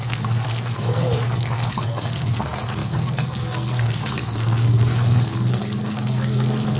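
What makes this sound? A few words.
simmering pot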